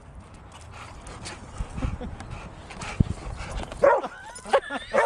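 Dog whining and yipping in a quick series of high, sliding calls over the last second and a half, after a couple of dull low thumps.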